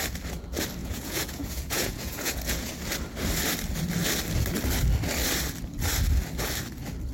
Sound effects > Human sounds and actions
FEETHmn-Samsung Galaxy Smartphone, CU Footsteps, Leaves Nicholas Judy TDC
Footsteps on leaves. Recorded at Hanover Pines Christmas Tree Farm. Some indistinct vocals in background.
leaf, footsteps, rustle, leaves, Phone-recording, foley